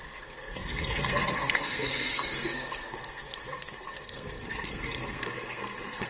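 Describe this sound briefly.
Scuba diver breathing through a regulator underwater.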